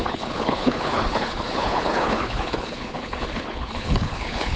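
Wind buffeting the microphone over the rattle and knocks of a mountain bike riding down a rough dirt trail, with scattered sharper clacks from the bike near the end.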